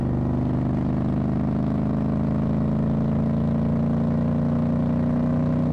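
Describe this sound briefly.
Triumph Scrambler 1200 XC's 1200 cc parallel-twin engine pulling along at road speed, heard from the rider's seat.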